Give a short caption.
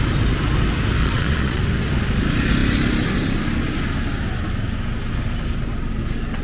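Street traffic: motorbike and car engines running and passing close by at low speed, with voices in the background.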